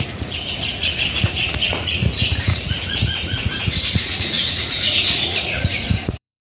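Small birds chirping in trees: series of short repeated notes, with faint low thumps underneath. The sound cuts off shortly before the end.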